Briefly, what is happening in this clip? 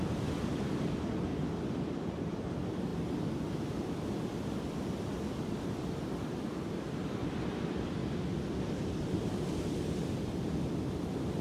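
Ocean surf breaking on a sandy beach.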